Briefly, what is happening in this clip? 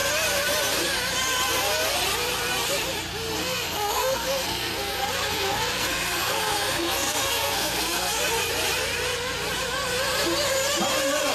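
Several nitro RC buggy engines buzzing at high revs as they race, the pitch wavering up and down as they throttle and brake.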